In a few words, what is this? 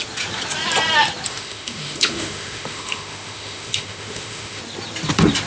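rooster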